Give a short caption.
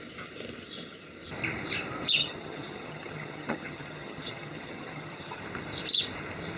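Small birds chirping.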